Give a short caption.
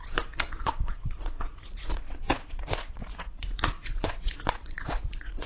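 Close-up mouth sounds of someone biting and chewing a passion fruit bar coated in black and white sesame seeds. Dense, crisp crunches and crackles follow one another without a break.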